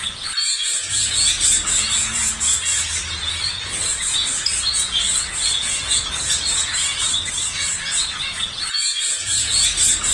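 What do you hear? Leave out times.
Looped nature ambience of small birds chirping and insects trilling densely.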